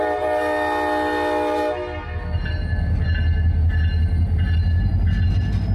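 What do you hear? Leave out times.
A CSX GP40-3 diesel locomotive blows its horn for a grade crossing in the long, long, short, long pattern.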